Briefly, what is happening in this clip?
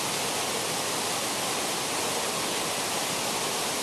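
A waterfall in full flood after days of rain, heavy water pouring down a cliff face in a loud, steady rush.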